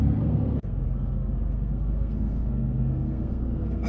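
Truck engine and road noise heard from inside the cab while driving: a steady low rumble that drops out for an instant about a second in. A brief noise sounds near the end.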